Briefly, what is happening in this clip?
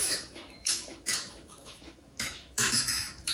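A person eating instant ramen noodles.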